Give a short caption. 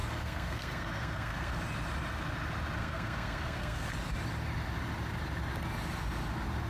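Steady low rumble of a Class 175 diesel multiple unit approaching a level crossing, with road vehicles idling at the lowered barriers.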